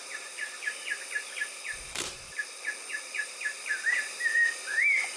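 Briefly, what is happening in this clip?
Forest birds calling: a rapid, continuous run of short chirps and whistled notes.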